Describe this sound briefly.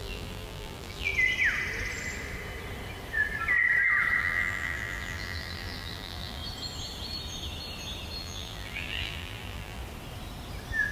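Songbirds singing faintly, several short phrases of falling notes.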